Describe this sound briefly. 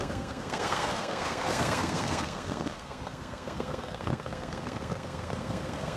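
Scooter engines running steadily at cruising speed, heard from on board a Vespa in a group ride.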